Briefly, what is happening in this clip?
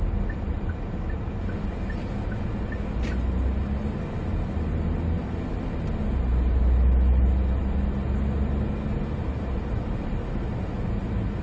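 Cabin sound of a 2020 SsangYong Rexton Sports pickup driving on the highway: its diesel engine and the road noise make a steady low rumble that swells a few times.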